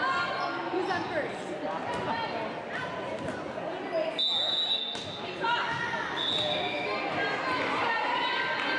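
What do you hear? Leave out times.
Volleyball match in an echoing gym: the ball being struck and bouncing in sharp thuds amid players' calls and spectators' chatter.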